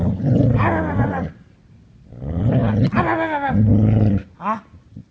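Dog growling in tug-of-war play with a toy, in two long stretches and a short one about four and a half seconds in.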